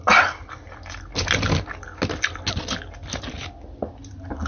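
A person chewing and crunching curly fries, with two loud crunches right at the start and softer, scattered chewing sounds after.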